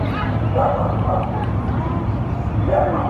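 A dog making short, high vocal sounds in two brief bursts, about half a second in and again about two and a half seconds in, over a steady low hum.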